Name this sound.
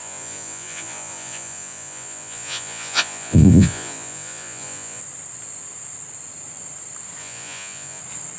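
water splash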